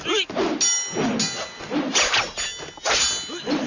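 Swords clashing in a fight: several sharp metallic clangs, each left ringing.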